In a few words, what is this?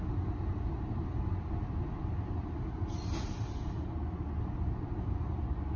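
commuter train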